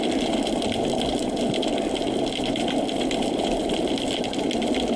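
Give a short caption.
Muffled underwater noise heard through a GoPro's waterproof housing: a steady low rush with a faint, fine crackle above it.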